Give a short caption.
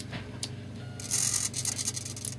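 Small servo motors buzzing in about nine short bursts as they swing the semaphore arms of a 4mm scale model bracket signal off and back on, over a steady low hum.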